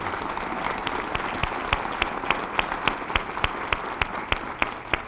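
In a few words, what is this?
applause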